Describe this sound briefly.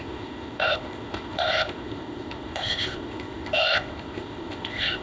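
A man slurping and chewing spaghetti peperoncino: a series of short slurps and mouth noises.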